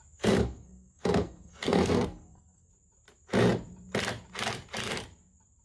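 Ryobi cordless driver run in seven short bursts, in two groups, as it drives screws into new lumber.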